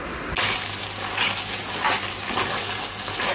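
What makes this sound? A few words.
frying pan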